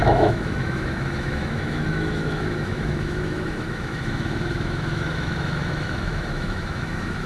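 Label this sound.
motorcycle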